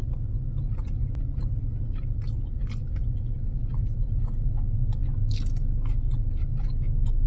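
Close-up chewing of a mouthful of Chinese takeout stir-fry with crisp vegetables, giving small wet clicks and crunches, with another forkful taken about five and a half seconds in. A steady low hum of the car cabin runs underneath.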